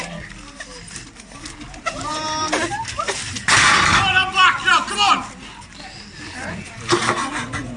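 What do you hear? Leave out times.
Men shouting and calling out from the sidelines in separate loud shouts with quieter gaps between.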